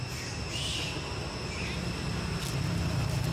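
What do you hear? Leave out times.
Outdoor background.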